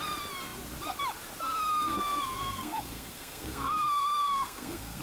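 Wild boars squealing while feeding: a string of high-pitched squeals, short ones mixed with a long, slightly falling squeal about one and a half seconds in and the loudest, held squeal about three and a half seconds in.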